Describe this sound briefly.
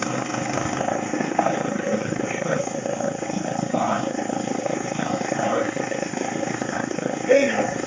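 Husqvarna DRT900E rear-tine rototiller's small gasoline engine running steadily. Its note shifts a couple of times but does not stop.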